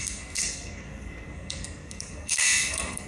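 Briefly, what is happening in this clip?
Plastic Play-Doh Super Cloud tub being pried at, its lid clicking and creaking as it resists opening.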